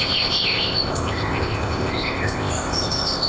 Martha-Stein-Weg, Bad Berka, Deutschland - In the Park in Spring
A binaural recording.
Headphones recommended for best listening experience.
Winds and bird calls, human voices and vehicular drones around the park.
Recording technology: Soundman OKM, Zoom F4.